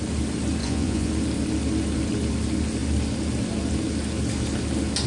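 Herbal leaf paste frying in coconut oil in a pan, a steady sizzling hiss with a couple of small pops near the end: the leaves cooking down in the oil while making homemade herbal hair oil. A faint steady low hum runs underneath.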